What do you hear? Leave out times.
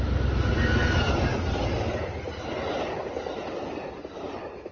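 Amtrak passenger train led by a GE Genesis diesel locomotive passing at speed.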